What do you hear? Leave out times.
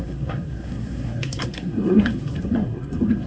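Wooden spoon stirring a thick tomato sauce with meatballs in a metal pot.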